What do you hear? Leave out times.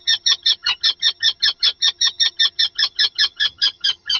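Common kestrel giving a long, fast series of shrill repeated kee-kee calls.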